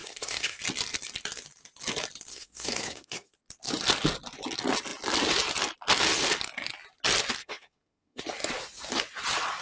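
Clear plastic sleeve crinkling and rustling in bursts as it is pulled off a rolled diamond painting canvas, then the canvas and its white wrapping rustling as they are unrolled. The rustling stops dead for a moment about seven and a half seconds in.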